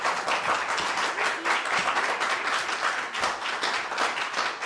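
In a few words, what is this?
applause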